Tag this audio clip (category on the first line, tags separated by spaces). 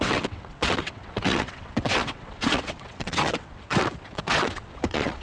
Sound effects > Human sounds and actions
Snow Outside Boots Walking Foley Footsteps Crunch